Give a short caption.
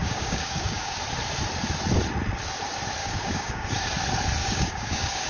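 Wood lathe running with sandpaper pressed against the spinning turned wood: an even hiss of sanding over the steady hum of the lathe.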